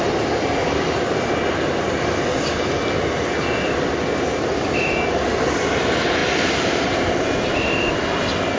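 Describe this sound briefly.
Jet engines of an Airbus A320-214 at takeoff thrust during the takeoff roll and liftoff: a steady, loud rushing noise that holds at much the same level throughout.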